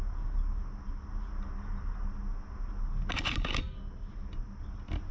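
Steady low rumble of an enclosed gondola cabin riding the cable, with a brief burst of clattering about three seconds in and a couple of lighter clicks near the end.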